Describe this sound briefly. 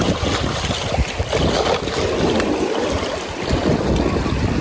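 River water rushing along a rapid, with wind buffeting the microphone in uneven gusts.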